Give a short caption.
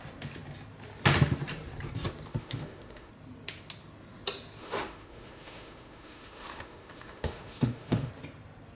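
Plastic snap clips of a Dell Inspiron laptop's casing popping open one after another as a guitar pick is worked along the seam, with knocks and clatter of the plastic and metal case parts being pulled apart and set down on a desk. The clicks and knocks come irregularly.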